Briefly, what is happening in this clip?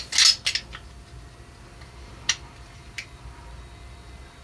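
A hand file rasps back and forth across a steel key blank clamped in a bench vise, in a quick run of strokes that widens a cut in a key being made by hand.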